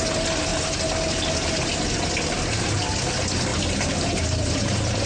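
Steady rushing noise, like running water, with a thin steady tone above it that sinks slightly in pitch near the end.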